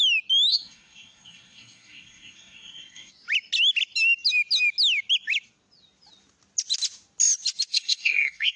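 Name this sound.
magpie-robin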